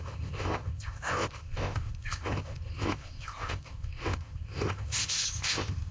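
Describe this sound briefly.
Sonic nugget ice crunched close to the microphone and scraped with a clear plastic spoon inside its plastic bag: a dense, rapid crackling.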